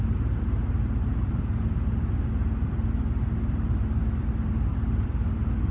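Steady low rumble with a constant hum running under it and no distinct events.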